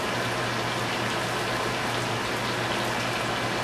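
Steady sizzling of food frying in skillets: chicken pieces frying in oil and a rice-and-pasta mix sautéing in butter.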